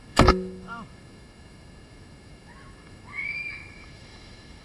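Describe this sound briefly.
A firework going off: one sharp bang with a short ringing tail.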